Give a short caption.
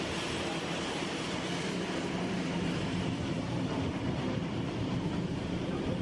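Two steam-hauled heritage trains running side by side at speed: a steady rumble and clatter of carriage wheels on the rails, heard from inside a moving carriage as the other locomotive and its carriages pass on the next track.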